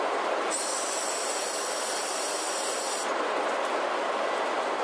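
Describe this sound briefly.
Steady rushing noise on the work deck of an anchor-handling vessel at sea.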